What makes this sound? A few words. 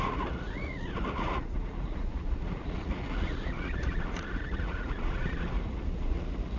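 wind noise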